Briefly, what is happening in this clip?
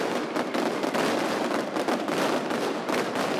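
Mascletà firecrackers going off in a dense, unbroken barrage of rapid cracks and bangs, very loud.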